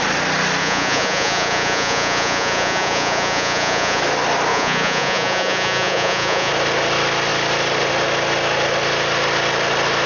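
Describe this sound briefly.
Gas pressure washer running under load, its Honda small engine droning steadily while the high-pressure spray hisses against the steel frame. The engine note shifts a few times.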